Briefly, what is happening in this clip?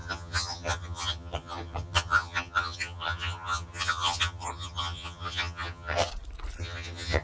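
Close-miked chewing and biting with many sharp crunches, as a pan-fried stuffed bun and spicy sticks are eaten, over a steady low hum.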